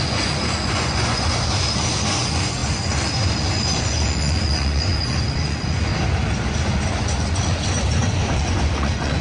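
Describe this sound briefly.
Rail cars of a CSX welded rail train, loaded with long ribbon rail, rolling past with a steady rumble of wheels and some clacking and clanking.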